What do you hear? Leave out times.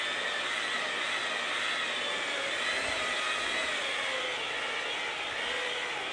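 Handheld electric polisher with a foam pad buffing the painted steel-and-aluminium-era motorcycle fuel tank with polish, its motor running steadily with a whine that wavers slightly in pitch as the pad bears on the paint.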